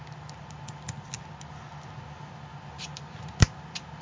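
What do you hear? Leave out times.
LEGO-compatible plastic bricks being handled and pressed together.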